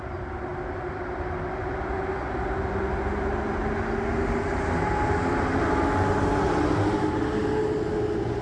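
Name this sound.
passenger train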